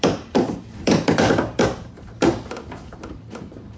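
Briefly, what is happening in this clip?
A run of about eight sharp, irregular knocks and thuds from hands working at the Dodge Challenger's rear spoiler as its double-sided tape is freed from the trunk lid.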